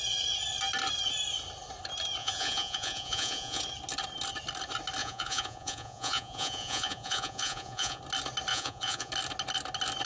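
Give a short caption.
Ratchet wrench clicking in quick runs as bolts are run in under the hood.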